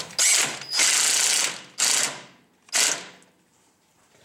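Impact wrench with a 17 mm socket hammering a bolt tight on a Timbren bump stop mount, in about five short rattling bursts.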